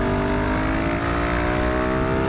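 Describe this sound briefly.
KTM motorcycle engine pulling under throttle, its pitch climbing slowly through one gear.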